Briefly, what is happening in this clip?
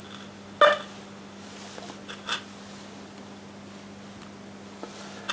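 Radialva Groom valve radio's loudspeaker giving a steady, very high-pitched whistle over a low hum: the set is oscillating, which the restorer suspects comes from wrongly phased negative feedback taken off the output transformer's secondary.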